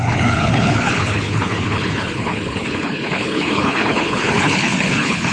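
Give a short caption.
A passenger train passing at speed.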